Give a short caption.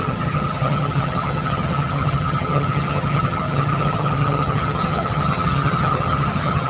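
Outdoor insect chorus: a steady, even drone at one pitch, with faint short high chirps scattered through it, over a low background rumble.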